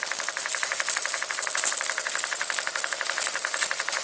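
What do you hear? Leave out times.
Clevedon model steam engine running at a steady speed.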